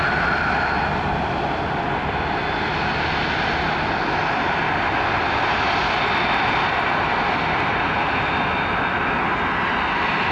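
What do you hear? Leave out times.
Jet airliner engines running, a loud steady rush of noise with several high whining tones that drift slightly in pitch.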